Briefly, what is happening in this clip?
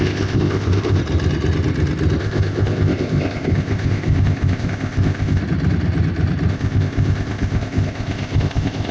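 Ducati 999S's 998 cc L-twin idling with a steady lumpy beat.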